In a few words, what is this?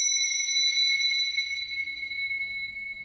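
hand bell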